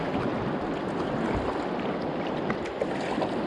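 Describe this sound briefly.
River water rushing and splashing around a kayak, slowly growing quieter.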